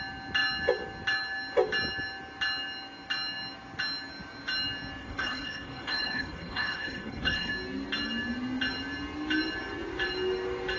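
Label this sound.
locomotive bell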